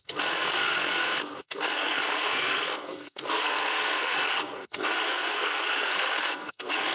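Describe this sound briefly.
Drill press drilling holes in a steel plate, a steady machine whir with cutting noise.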